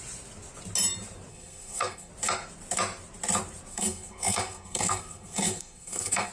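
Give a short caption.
Kitchen knife cutting a red onion on a wooden cutting board: a few separate cuts.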